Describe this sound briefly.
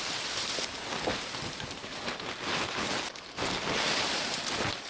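Dry brushwood and leaf litter crackling and rustling as branches are pulled and dragged off a tarp-covered debris shelter, with scattered sharp snaps of twigs.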